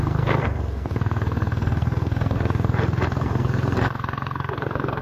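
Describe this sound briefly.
Royal Enfield Bullet motorcycle's single-cylinder engine running steadily while riding along a road.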